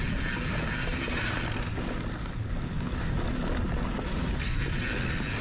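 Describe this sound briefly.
Santa Cruz 5010 mountain bike rolling along a dusty dirt trail: a steady rumble of tyres and wind noise, with a higher buzz that cuts in and out several times.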